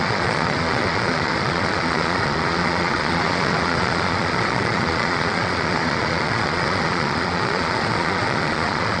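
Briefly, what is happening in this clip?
Fast, muddy river rushing over rapids and boulders: a steady, unbroken rush of white water.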